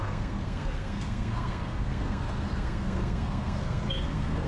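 Busy outdoor market ambience: a steady low rumble with faint background voices, and a sharp knock right at the start.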